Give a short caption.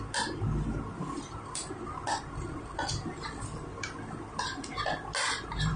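Bowl and spatula clicking and knocking against a nonstick pan as mashed chana dal is tipped in: a scatter of light, irregular clicks.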